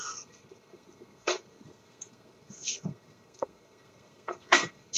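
A few short, separate clicks spread over several seconds, the two sharpest close together near the end, with the fading tail of a brief pitched sound at the very start.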